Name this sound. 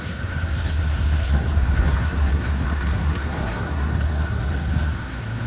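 shower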